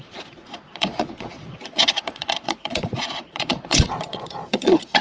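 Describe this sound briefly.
Plastic clips and connectors under a car seat being worked loose by hand: a run of irregular clicks, taps and small rattles.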